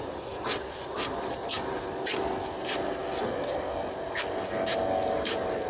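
Shovel blade working the ground at the base of a mailbox post: short, sharp scrapes and jabs, roughly two a second, with a lull partway through.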